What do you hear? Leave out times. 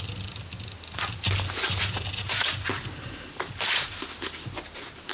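Pages of a paperback manga volume being leafed through.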